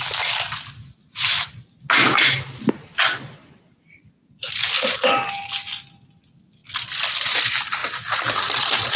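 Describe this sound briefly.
Hands working a slab of bacon at the kitchen sink: crinkling and tearing of its plastic wrap, and rough rubbing and scraping as the meat is scrubbed with salt.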